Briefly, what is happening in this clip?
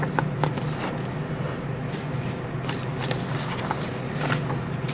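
Sheets of paper being handled and flipped, a soft rustle with scattered light clicks and ticks.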